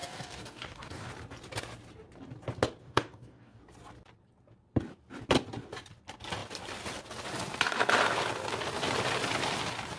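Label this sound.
pouring cereal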